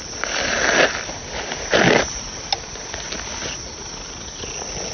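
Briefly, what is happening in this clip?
Steady chorus of insects buzzing at two high pitches.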